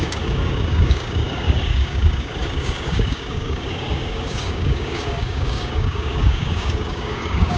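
Wind buffeting the microphone outdoors, an uneven low rumble that rises and falls, with a few faint clicks.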